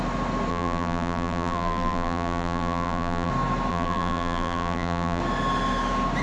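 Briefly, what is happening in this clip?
Crane's diesel engine and hydraulic pump working, a steady whine over a low engine hum.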